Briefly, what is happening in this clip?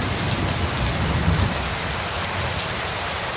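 Steady rain falling.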